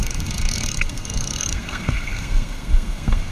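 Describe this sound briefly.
Wind buffeting the microphone over a steady rumble of open water around a drifting boat.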